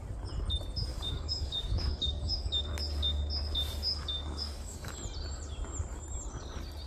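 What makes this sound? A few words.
bird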